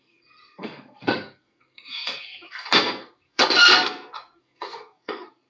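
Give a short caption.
Cast-iron skillet and other cookware being handled and set down on the stove: a string of knocks and clanks.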